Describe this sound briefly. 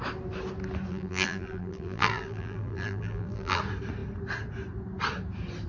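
A man breathing hard during burpees, with about a dozen short, irregular sharp exhales and scuffs of hands and shoes on concrete. A steady low hum runs underneath.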